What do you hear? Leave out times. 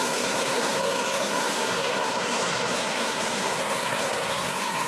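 Mahindra Arjun Nova 605 DI-i tractor's four-cylinder diesel engine running steadily under load, driving a Maschio rotary tiller through dry soil.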